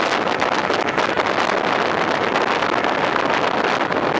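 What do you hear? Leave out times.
Wind rushing over the microphone and road noise from a fire engine driving at speed.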